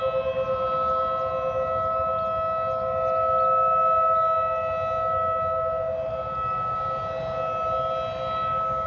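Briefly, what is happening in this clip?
Federal Signal 2001-DC rotating outdoor warning siren sounding a steady wail during a test.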